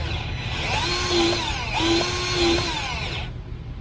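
Battery-powered grease gun motor whining as it pumps grease into a new wheel bearing through a hub greaser. The whine rises, holds and falls in separate runs: one winds down just after the start, then two more follow before it stops near the end.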